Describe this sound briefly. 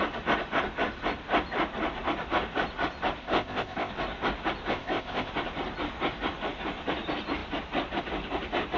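Steam locomotive working hard as it pulls a train away, its exhaust beating rapidly and evenly.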